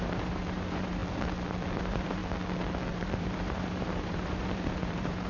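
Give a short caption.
Steady hiss with scattered crackles and pops over a constant low hum: the noise floor of a silent archival film transfer, with no recorded sound of its own.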